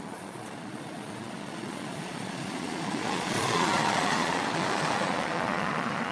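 A vehicle passing by: a rushing noise that swells about two and a half seconds in and slowly fades.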